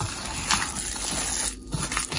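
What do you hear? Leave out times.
Hand-kneading of raw minced pork mixed with chopped vegetables in a stainless steel bowl.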